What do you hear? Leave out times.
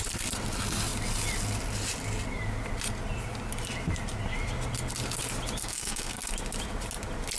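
Small plastic bag of Miyuki 11/0 glass seed beads crinkling as it is handled and opened, and the tiny beads spilling out into a palm with a rapid patter of light clicks.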